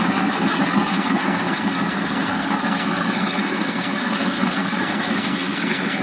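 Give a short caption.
Home-built roller pellet mill running steadily under its belt-driven motor while pressing out pellets.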